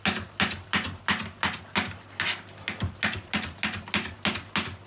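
Kitchen knife chopping fresh coriander on a plastic chopping board: a steady run of quick taps, about four a second.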